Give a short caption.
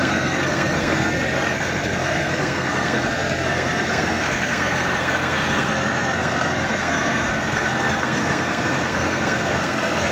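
Farm tractor's diesel engine running steadily as the tractor drives along, heard close up from the driver's seat.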